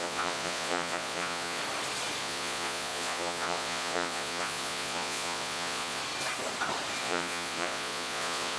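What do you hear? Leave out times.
Thermonox cup form-fill-seal machine running.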